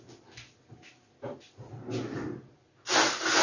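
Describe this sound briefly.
Off-camera kitchen handling noises while a spoon is fetched: a few soft knocks.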